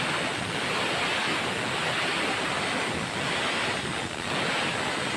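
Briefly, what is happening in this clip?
Stihl MS 382 two-stroke chainsaw running hard under load as it rips lengthwise through a squared timber beam.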